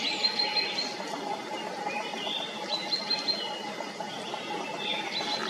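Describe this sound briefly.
Small songbirds chirping in the background, short high notes coming in a few quick runs over a faint steady outdoor hum.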